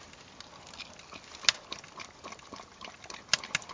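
A Labrador dog lapping up a raw egg from a wooden cup: faint, wet, irregular licking with a few sharp clicks, one about one and a half seconds in and two near the end.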